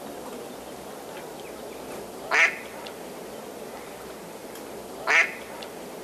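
Two loud duck quacks, one about a third of the way in and one near the end, over a faint steady outdoor background.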